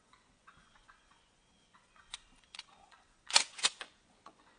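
A shot taken at a turkey: one sharp crack about three and a half seconds in, followed a moment later by a second, fainter crack, with a few small clicks before it.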